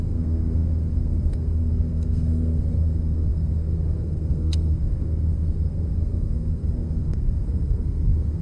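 A steady, low engine drone with a hum, joined by a few faint sharp clicks.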